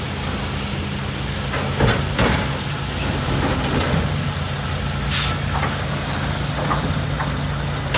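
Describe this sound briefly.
Heavy diesel machinery running steadily, the engines of an excavator and a roll-off truck, with scattered clanks and knocks of metal and debris.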